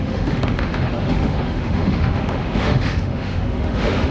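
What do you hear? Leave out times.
Diesel railcar running, heard from inside the cabin: a steady loud low rumble with a few short knocks.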